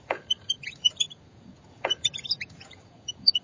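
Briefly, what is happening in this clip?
A group of European goldfinches chirping and twittering in quick runs of high, tinkling notes, with a few short breaks.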